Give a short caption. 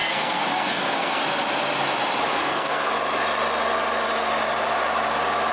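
Fendt 724 Vario tractor's six-cylinder diesel working a buckrake through maize silage, its engine note shifting with load several times, with a thin high whistle that rises and falls.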